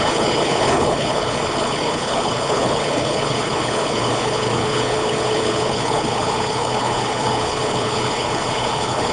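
Loud, steady hiss and hum, like a running fan or motor, with faint steady tones in it. A single sharp knock comes about half a second in.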